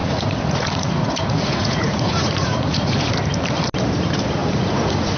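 A hand squishing and mixing wet chili masala paste in a steel bowl: soft, scattered wet clicks and ticks over a steady outdoor background hiss.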